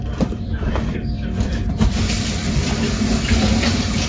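Kitchen tap turned on about two seconds in, water running steadily into the sink as hands are washed, after a couple of light clicks.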